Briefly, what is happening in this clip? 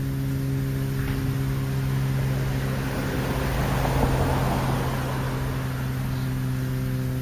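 A steady low mechanical hum.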